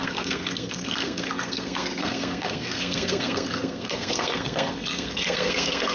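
Broth pouring in steady streams from two cartons into two pots of browned meat and broth, splashing and gurgling, over a steady low hum.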